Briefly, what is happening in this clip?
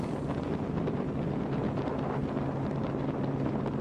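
Vehicle engine running at a steady speed, an even hum that holds its pitch throughout, with wind buffeting the microphone.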